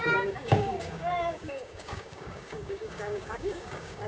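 Indistinct background chatter of several people, including high-pitched voices like children's, with one short thump about three quarters of a second in.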